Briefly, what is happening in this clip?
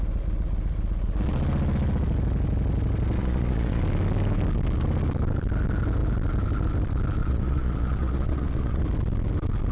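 Motorcycle engine idling with a steady low rumble.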